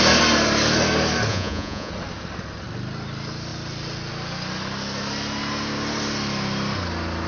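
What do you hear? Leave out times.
Can-Am Outlander Max 800 XT-P quad's Rotax V-twin engine revving up and down over and over as the quad spins and slides on loose dirt, with two loud full-throttle surges.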